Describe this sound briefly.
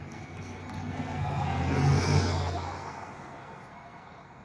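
A car passing along the street.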